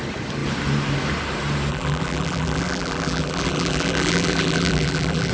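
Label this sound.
traffic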